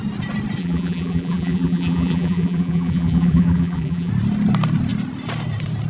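Low, steady engine rumble that swells in the middle and eases off about five seconds in, with a few light snaps and rustles from brush near the end.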